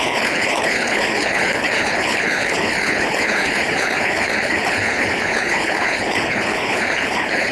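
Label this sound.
applause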